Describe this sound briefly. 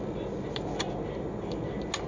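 Sharp plastic clicks, irregularly spaced, as fingers press and slide the code pieces in the secret-code lock of an L.O.L. Surprise Under Wraps capsule, trying a combination to open it.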